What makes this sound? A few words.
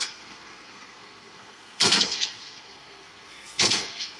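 car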